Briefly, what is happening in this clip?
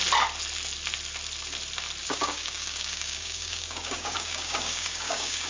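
Snow peas sizzling in hot oil in a wok, starting with a burst as they hit the pan, with the clicks and scrapes of a spatula stirring them against the wok.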